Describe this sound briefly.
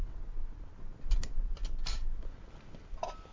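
Stainless-steel camping cup and canteen clinking and scraping as they are handled and the cup is set down.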